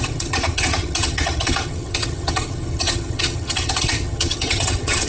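Computer keyboard being typed on: a faint, uneven run of key clicks, several a second.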